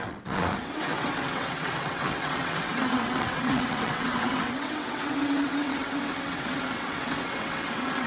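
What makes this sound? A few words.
blender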